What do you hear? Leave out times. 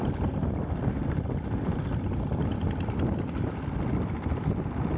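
An engine running steadily, a continuous low rumble with no breaks.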